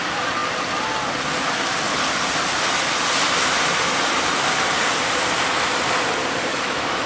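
Surf breaking and water rushing, an even steady hiss that swells slightly around the middle.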